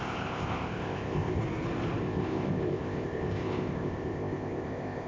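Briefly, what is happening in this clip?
Tokyu 5050-series electric train accelerating away from the platform: the whine of its Hitachi IGBT VVVF inverter and open four-pole induction motors over wheel and rail noise.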